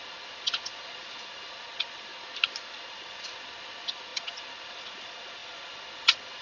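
Computer keyboard keys clicking one at a time at an irregular pace as text is typed, with the loudest strokes near the end, over a faint steady hum.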